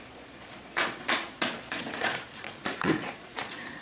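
A cat at play making a series of sharp, irregular clicks and knocks, starting about a second in.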